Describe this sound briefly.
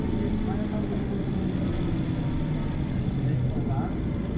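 On board a 2005 MAN 18.280 HOCL-NL city bus under way: its MAN D0836 six-cylinder diesel and ZF 6HP502C automatic gearbox run steadily.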